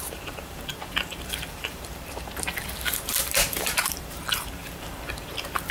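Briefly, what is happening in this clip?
Close-up biting and chewing of thin, crisp sheets of edible coloured paper.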